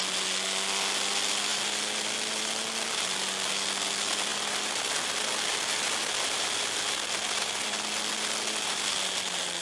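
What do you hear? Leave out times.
Single-seater race car's engine at speed, heard from on board: its note climbs slowly through each gear and drops abruptly at each upshift, over a constant rush of wind and road noise.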